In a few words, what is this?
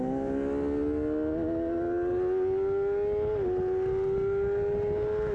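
motorcycle engine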